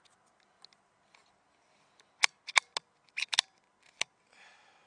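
A quick run of seven or eight sharp mechanical clicks over about two seconds, starting near the middle, as the rifle is handled and swung off target, followed by a short soft rustle.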